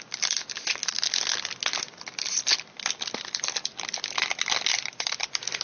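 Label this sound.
foil wrapper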